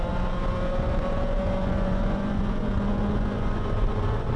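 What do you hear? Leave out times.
Race car's engine heard from inside the cabin, running hard at full throttle. Its pitch climbs in long sweeps and drops back at gear changes and corners.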